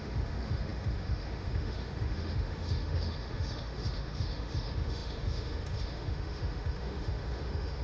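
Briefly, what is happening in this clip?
A low engine rumble runs throughout, with a bird chirping over it in quick repeated notes.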